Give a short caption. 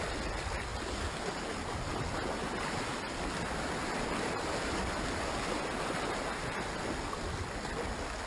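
Sea waves washing over a rocky shoreline, a steady surf hiss that swells and eases, with wind on the microphone.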